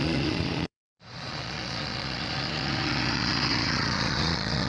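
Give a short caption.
Motorcycle engines running.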